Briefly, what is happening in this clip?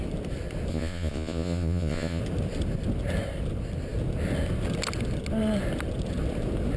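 Cyclocross bike ridden hard over dirt and grass: a steady rumble of knobby tyres and wind buffeting the microphone, with a few sharp clicks and rattles from the bike.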